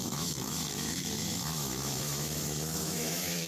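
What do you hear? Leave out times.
Dirt-bike racing motorcycles revving up and down through the track's curves, their engine pitch rising and falling, over a steady low engine drone.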